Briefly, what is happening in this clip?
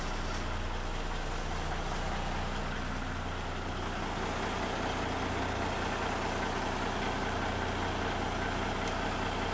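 1993 Volvo semi tractor's diesel engine idling steadily with a deep, even hum.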